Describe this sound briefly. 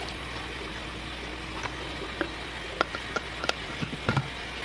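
Kitchen prep clatter: stainless steel containers and utensils knocking and clinking, with liquid poured into a steel blender jar. A steady hiss runs through the later part.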